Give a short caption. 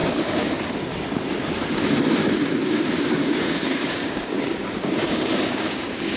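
Wind rushing over the microphone during a downhill ski run.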